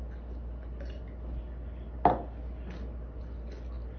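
A purple plastic cup set down on a wooden table: one sharp knock about halfway through with a brief ring after it, over a steady low hum.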